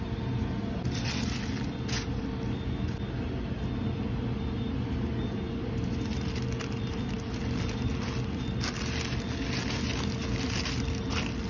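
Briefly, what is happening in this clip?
Steady mechanical hum and rush of kitchen ventilation, with a constant mid-pitched tone over a low rumble.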